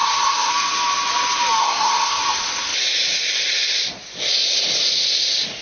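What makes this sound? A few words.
steam locomotive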